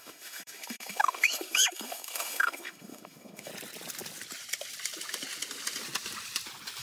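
Water splashing and sloshing as a swimmer kicks through a pool, with a few short, high, squealing voice sounds about a second in.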